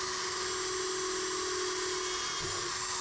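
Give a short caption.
Corded electric drill running steadily as it bores holes through a plastic drum.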